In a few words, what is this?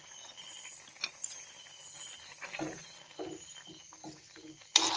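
spoon stirring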